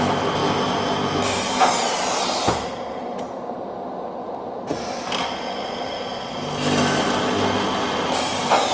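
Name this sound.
boring machine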